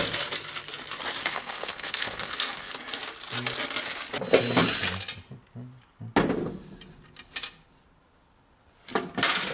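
Hard plastic electrical junction box and its clear lid being handled, with clattering and rattling of plastic parts for the first half. A cordless drill-driver briefly runs on the lid screws about halfway through, followed by a few separate sharp clicks.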